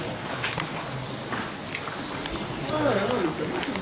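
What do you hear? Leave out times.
Outdoor ambience of faint, distant voices talking indistinctly.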